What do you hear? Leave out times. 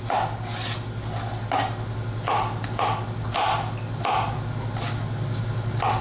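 Chef's knife slicing bell pepper on a plastic cutting board.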